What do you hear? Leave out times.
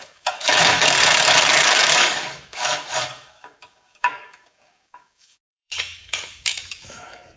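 Hand socket ratchet clicking in quick runs, with clinks of metal tools, as bolts are loosened under the car to remove the starter.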